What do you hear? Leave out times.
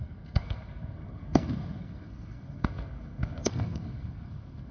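Fireworks display.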